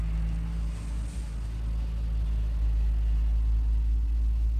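Steady low rumble of a car's engine and running gear heard inside the cabin, with a faint steady hum that fades out about one and a half seconds in.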